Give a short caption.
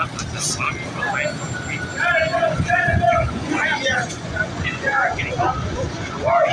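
People's voices calling out unintelligibly, with a few longer held calls, over a steady low background rumble.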